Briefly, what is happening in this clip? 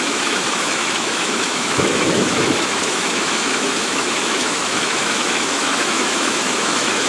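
Steady rushing noise of storm wind and choppy water.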